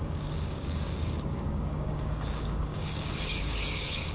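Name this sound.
fishing reel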